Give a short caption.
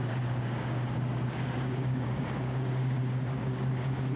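Motorboat engine running at a steady pitch while under way, over a wash of water and wind noise.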